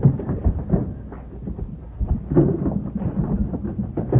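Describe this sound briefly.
Fistfight scuffle: a rapid run of thuds and knocks from blows and bodies hitting.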